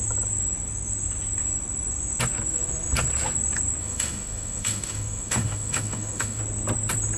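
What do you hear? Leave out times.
Insects chirring steadily at a high pitch, over a low steady hum.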